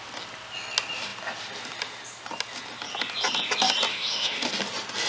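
Small handling noises from rummaging about a workbench for a tool: scattered light clicks and taps, with a few short squeaks about half a second in and around the middle.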